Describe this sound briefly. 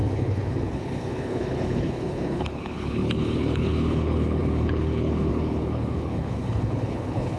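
ATV (quad bike) engine running steadily as the quad is ridden along a road.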